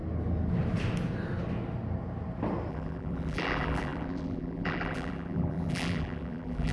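Low road rumble inside the empty cargo box of a moving 26-foot U-Haul truck, with several loud bangs and thumps as the box jolts.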